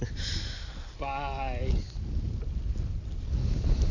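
Wind buffeting the microphone as a steady low rumble, under a man's voice: a short laugh at the start, then a drawn-out vocal sound about a second in.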